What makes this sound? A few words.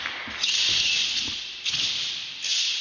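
weapon swish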